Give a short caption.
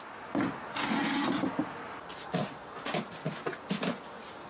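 Homemade wooden folding table being unfolded and set up: scattered sharp wooden knocks and clicks from its frame, hinges and latches, with stretches of scraping and rattling handling.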